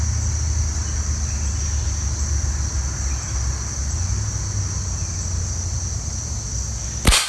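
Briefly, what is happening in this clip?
Steady high drone of insects in the background.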